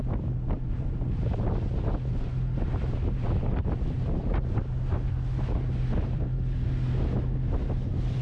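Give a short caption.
Engine of a small open boat running steadily at speed, a constant low drone, with wind buffeting the microphone and water rushing and splashing along the hull.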